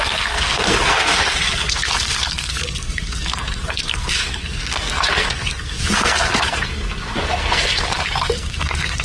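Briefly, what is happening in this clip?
Shallow water sloshing and splashing in uneven bursts, with some pouring and trickling.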